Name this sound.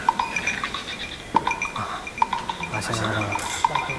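clinking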